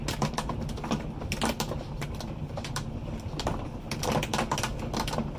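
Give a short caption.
Hailstones pelting the house and its window.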